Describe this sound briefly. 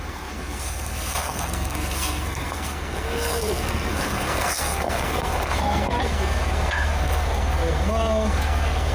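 Two-door Jeep Wrangler JK's engine running low and steady as it creeps into a river crossing.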